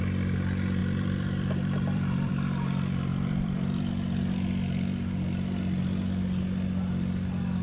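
Small boat engine idling steadily: an even, unbroken low hum.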